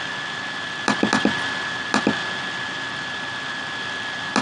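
Computer mouse clicking: a quick run of four clicks, then two more pairs of clicks, pressing the chat's Stop button to end the chat. A faint steady high whine runs underneath.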